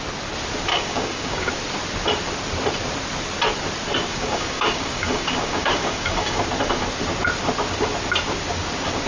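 Hotpoint front-loading washing machine drum turning slowly on the rinse tumble, the wet laundry giving irregular faint clicks and taps as it drops and knocks inside the drum. The taps die away a little before the end.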